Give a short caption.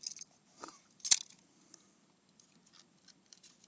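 Hands handling a small plastic knot-tying tool and fishing line close to the microphone: scattered clicks and rustles.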